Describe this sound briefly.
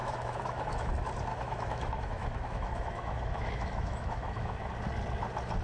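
Heavy diesel earthmoving machinery running at work.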